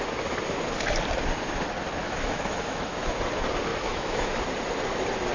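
Shallow rocky stream running steadily over stones, with one brief sharp sound about half a second in.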